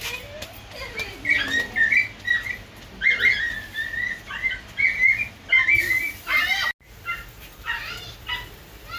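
Birds chirping: many short, bending calls, with a brief break about six and a half seconds in.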